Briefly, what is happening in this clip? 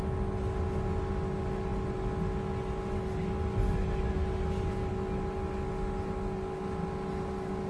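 Scania K230UB bus heard from inside the passenger saloon while under way: its five-cylinder diesel and drivetrain run with a low rumble and a steady whine.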